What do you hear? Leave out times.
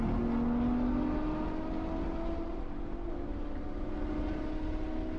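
2017 BMW M240i's turbocharged inline-six running under load on track, its note rising in stretches and holding steady between them.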